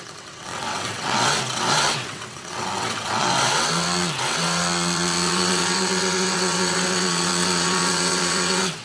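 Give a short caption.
Desert Aircraft DA-100L twin-cylinder two-stroke gas engine and propeller on a model aerobatic plane being run up.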